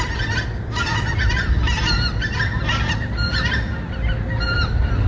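A flock of geese flying overhead, honking: many short, overlapping calls repeating throughout.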